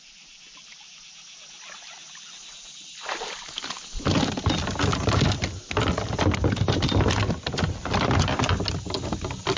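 A bass flopping and thrashing on a plastic kayak deck: a dense run of loud thumps, slaps and rattles that starts about four seconds in after a quiet stretch and dies away near the end.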